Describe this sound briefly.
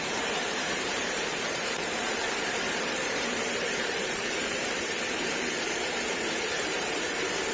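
Plastic scrap grinder (granulator) running under its electric motor while scrap plastic is fed into the hopper: a loud, steady, dense grinding noise.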